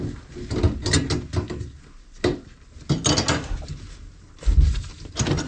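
Irregular clicks, knocks and scraping of a wrench and gloved hands working on sink drain and supply fittings, with a dull thump about four and a half seconds in.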